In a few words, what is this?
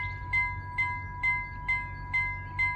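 crossing bell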